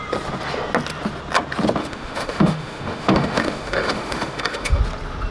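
Cardboard product boxes being handled and opened by hand: an irregular series of sharp cardboard taps and clicks with rustling between.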